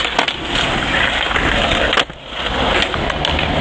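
Skateboard wheels rolling on a concrete plaza, with several sharp wooden clacks of the board popping and landing. The loudest clack comes about two seconds in, followed by a brief break in the sound.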